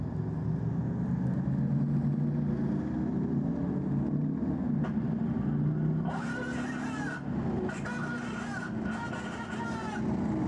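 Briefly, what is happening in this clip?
Japanese Type 90 and Type 74 main battle tanks driving on a dirt ground, their diesel engines running with rising and falling revs as they manoeuvre.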